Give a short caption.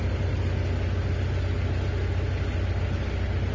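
Bobcat 753 skid steer's engine idling steadily.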